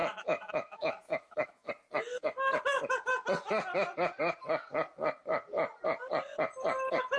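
A man and a woman laughing heartily together in quick, rhythmic 'ha-ha-ha' pulses, about five a second. This is deliberate laughter-yoga laughing that has built up into a full, sustained laugh.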